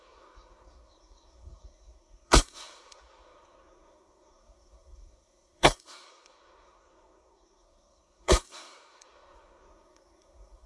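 Three shots from a Makarov pistol firing 9×18mm Makarov steel-cased full-metal-jacket rounds, spaced about three seconds apart. Each shot is followed by a short echo that dies away.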